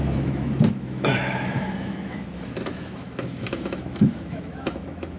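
Wooden knocks and scraping as a teak hatch section with brass hinges is set down into its frame: a solid knock about half a second in, a scrape just after, then lighter knocks and clicks near the end. A faint steady low hum runs underneath.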